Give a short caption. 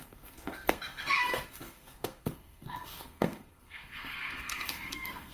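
Chickens clucking and a rooster crowing in several bursts of calls, mixed with sharp clicks and scrapes of a kitchen knife slicing the packing tape on a cardboard box.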